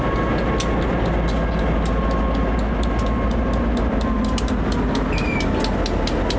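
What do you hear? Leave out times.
Diesel-hauled freight train on the move.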